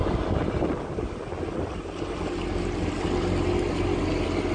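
2022 Kawasaki Ultra 310 LX jet ski's supercharged four-cylinder engine running steadily while cruising over choppy water, with wind on the microphone and water rushing past the hull.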